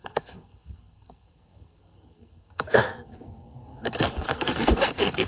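Handling noise of a phone being moved around in the hand: scattered small clicks, near quiet for a couple of seconds, a sharper click with a short hiss about two and a half seconds in, then steady rustling and rubbing from about three and a half seconds in.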